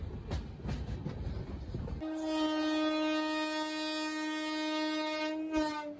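Train rolling with a low rumble and a few clicks. About two seconds in, a locomotive horn sounds one steady tone for about three and a half seconds and cuts off abruptly, leaving a quieter rumble.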